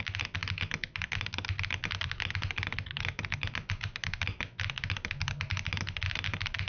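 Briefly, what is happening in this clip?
Typing sound test on a Meletrix Zoom98 98% mechanical keyboard with stock, unlubed WS Brown tactile switches and PBT keycaps, its plate and bottom foam fitted, no PE foam, and the PCB flex cuts taped over. Most of the time it is fast continuous typing.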